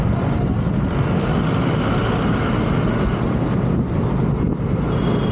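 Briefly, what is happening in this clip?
Motor scooter riding through city traffic: a steady rumble of engine, tyres and rushing air, with other vehicles passing close by.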